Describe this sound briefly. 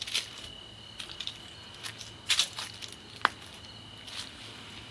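Footsteps scuffing along a dirt path, a dozen irregular steps, over a steady high insect drone.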